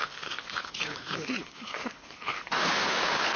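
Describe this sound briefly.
Footsteps crunching on a gravel road.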